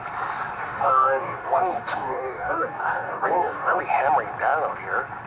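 A man's voice played back through a phone's small speaker, thin and narrow-sounding, over a steady hiss. It starts suddenly.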